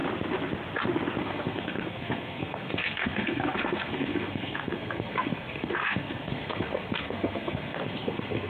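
Pet rats scrabbling at a small plastic pool of water as they forage in it: faint, irregular taps and patter of paws and claws on plastic, with a few louder scuffs or splashes about half a second in, around two and a half seconds in and around five and a half seconds in.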